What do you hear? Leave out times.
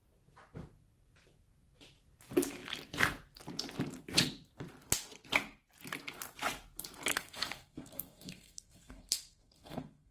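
Hands squishing, pressing and stretching a big mass of mixed old slime full of plastic beads: irregular sticky pops, crackles and crunches.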